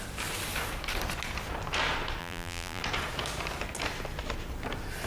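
Light footsteps and the rustle of a large paper chart being picked up and handled, with scattered small taps, over a steady low hum.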